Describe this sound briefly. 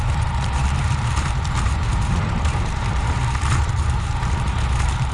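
Steady wind rush buffeting the microphone while riding a road bike at speed.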